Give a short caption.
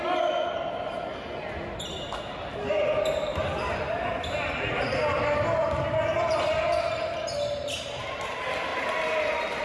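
Basketball being dribbled on a hardwood gym floor with sneakers squeaking, under indistinct shouts and chatter from players and spectators, echoing in a large gym.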